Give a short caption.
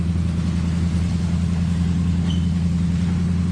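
A 4x4 tow truck's engine running steadily at low speed as it crawls along a dirt trail towing a disabled Ford Bronco, its engine note shifting slightly a couple of times.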